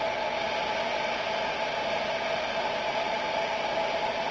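Steady outdoor background hiss with a faint hum. No distinct events.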